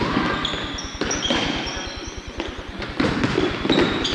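A basketball bouncing a few times on a hardwood gym floor, with sneakers squeaking as players move.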